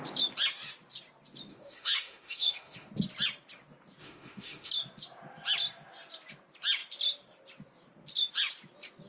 Filotas, Greece - Mornings of the past